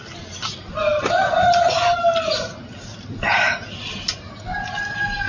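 A rooster crowing twice in the background: one long call about half a second in and another starting near the end. Between the crows there are short clicks and a brief louder noisy burst midway, with people eating by hand close to the microphone.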